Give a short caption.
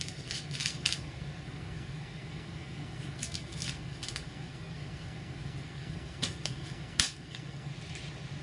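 Scattered light clicks and knocks of small screws and a hard plastic box and parts being handled as screws are driven by hand into 3D-printed stands. A steady low machine hum sits underneath.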